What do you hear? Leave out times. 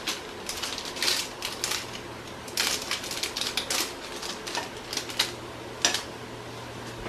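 Irregular crinkling and clicking of a plastic food bag being handled by foot over a plate, over a steady low hum.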